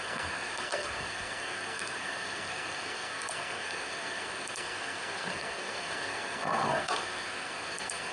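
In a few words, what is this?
computer mouse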